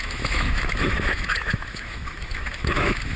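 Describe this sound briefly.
A rider sliding down a snowy slope.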